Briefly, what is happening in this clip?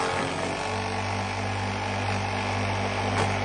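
Multipurpose crusher's motor running steadily.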